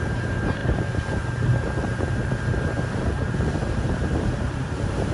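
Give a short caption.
Motorboat engine running as the boat cruises, with wind on the microphone and water rushing along the hull.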